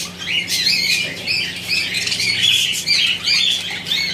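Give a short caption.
Budgerigars chattering, a continuous busy run of short chirps, squawks and clicks.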